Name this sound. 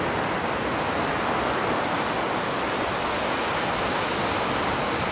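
surf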